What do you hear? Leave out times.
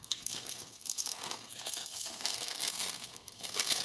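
Clear plastic packaging crinkling and rustling as a bundle of metal cutlery is unwrapped, with light clinks of the forks and spoons against each other.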